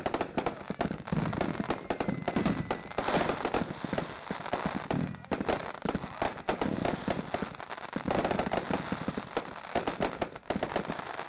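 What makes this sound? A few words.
fireworks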